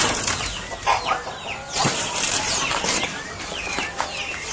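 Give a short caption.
Birds chirping and calling, over the rustle of large banana leaves being handled.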